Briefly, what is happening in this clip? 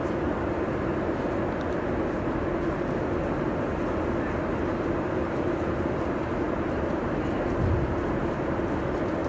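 Steady in-flight cabin noise inside a Boeing 747-8: an even airflow and engine rush with a constant low hum.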